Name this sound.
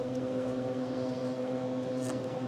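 hum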